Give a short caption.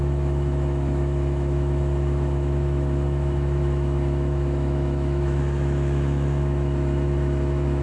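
Outboard motor of a small aluminium launch running steadily at an even, unchanging pitch.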